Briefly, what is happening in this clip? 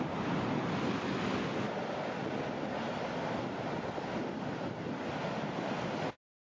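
Ocean surf breaking and washing, with wind buffeting the microphone.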